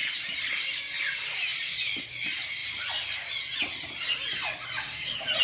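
Many aviary birds chirping and chattering at once: a dense chorus of short high calls over a steady high band.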